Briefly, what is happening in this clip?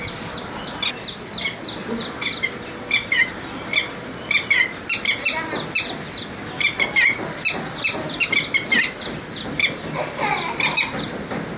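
Red-wattled lapwings calling: many short, high chirps come one after another.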